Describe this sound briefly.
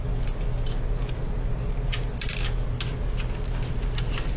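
Scattered small clicks and ticks of a small screwdriver turning out the screw that holds a laptop's cooling fan, over a steady low background hum.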